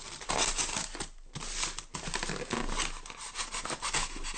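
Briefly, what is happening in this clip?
A blade slicing through packing tape along the seam of a cardboard box, with the tape tearing and the cardboard rustling. Sharp knocks and scrapes come as the box is handled and turned over.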